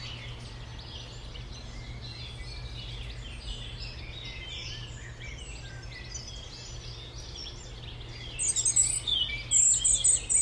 Dans le bois de Memard 73100 Aix-les-Bains, France - rouge gorge
Un rouge gorge au premier plan entouré de merles et autre oiseaux dans ce petit bois près du Jardin Vagabond, en zone péri urbaine, arrière plan de la rumeur de la ville et des bateaux sur le lac.
1 April, 11:30